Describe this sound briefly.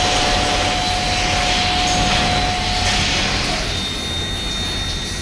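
Tammermatic T700 Turbo car wash in its top high-pressure stage: the high-pressure water jets and machinery run steadily with a rumble and spray hiss.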